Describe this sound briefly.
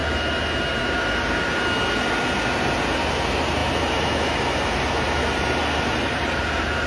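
Cooling fans of an HP BladeSystem c7000 blade enclosure and its surrounding servers running: a steady rush of air with a faint high whine and a low hum.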